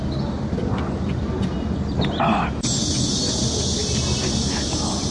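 Close-up eating sounds of a person eating from a bowl with chopsticks: wet chewing and slurping with small clicks. About two and a half seconds in, a steady high hiss starts suddenly and runs on under it.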